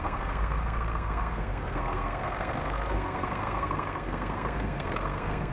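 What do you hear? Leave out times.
GAZ-66 truck's engine running steadily under load as the truck crawls past close by, with a couple of sharp clicks in between.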